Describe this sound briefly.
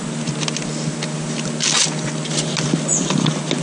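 Handling noise from an Ortlieb bikepacking seat pack being strapped under a bicycle saddle: sharp plastic buckle clicks, strap and bag fabric rustling and scraping.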